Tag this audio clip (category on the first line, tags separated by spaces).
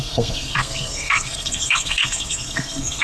Sound effects > Animals
NATURE FROGS WILDLIFE LAKE BIRDSONG